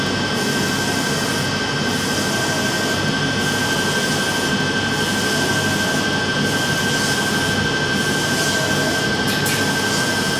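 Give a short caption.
UV flatbed printer running.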